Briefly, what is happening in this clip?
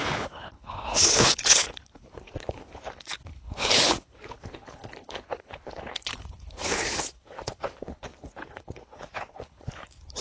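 Ramen noodles from budae-jjigae (spicy sausage stew) slurped up in about a dozen loud, quick bursts, with wet chewing clicks between them, close to the microphone.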